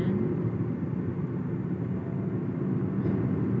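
Steady low road and engine rumble of a moving car, heard from inside the car.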